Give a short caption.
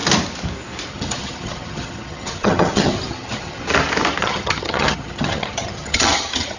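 Hands working a moss-filled panel of plastic netting on a plastic-wrapped wooden frame: irregular knocks and clicks as the frame is handled.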